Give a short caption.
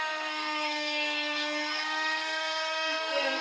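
Electric cast saw running.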